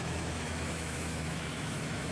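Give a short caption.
Loaded heavy diesel trucks straining up a steep, winding grade, engines running hard, with road and traffic noise.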